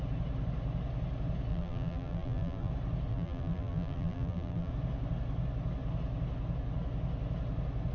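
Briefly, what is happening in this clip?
GE WDG-4G diesel-electric locomotive's 12-cylinder engine idling with a steady low hum.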